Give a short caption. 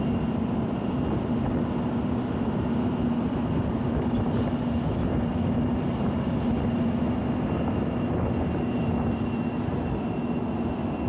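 Scania 164L 580's V8 diesel engine running steadily, heard from inside the truck's cab while it travels downhill; its hum sinks slowly in pitch over the first two-thirds. A few light cab knocks come through now and then.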